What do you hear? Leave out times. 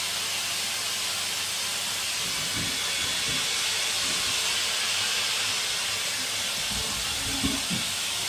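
Vacuum cleaner running, a steady hissing whoosh with a faint high whine.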